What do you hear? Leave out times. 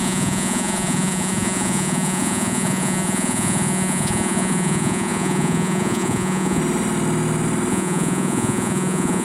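Standing FS E656 'Caimano' electric locomotive with its on-board machinery running.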